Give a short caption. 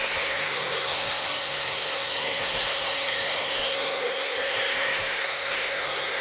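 Angle grinder with a crimped wire cup brush scrubbing rust off a tractor flywheel face: a steady high motor whine over a loud scratchy hiss of wire on metal. The whine dips briefly now and then as the brush is pressed harder into the metal.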